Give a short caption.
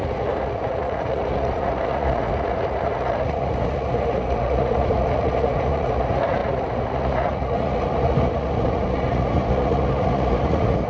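Steady rush of wind and tyre noise on a bicycle-mounted camera riding at speed, with a constant hum and no change throughout.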